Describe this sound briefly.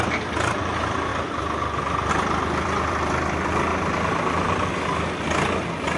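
Diesel farm tractor engine running steadily, with a few scattered knocks over it.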